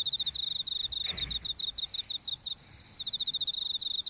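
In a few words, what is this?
cat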